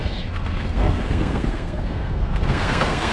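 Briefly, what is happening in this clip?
Wind rumbling on an action camera's microphone while skiing downhill.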